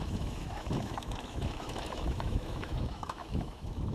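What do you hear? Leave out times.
Mountain bike riding fast down dirt and stony singletrack: tyres rolling and crunching over dirt and loose stones, and the bike rattling and clattering over bumps, with wind buffeting the microphone.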